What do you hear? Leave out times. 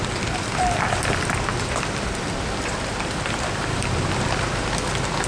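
Pickup truck towing a teardrop camper rolling slowly over gravel: tyres crunching and crackling on the stones over the low rumble of the truck's engine.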